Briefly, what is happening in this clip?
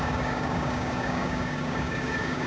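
Tannery machinery running steadily.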